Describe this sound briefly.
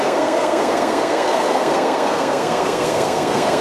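Freight train hauled by a DB class 151 electric locomotive passing close by.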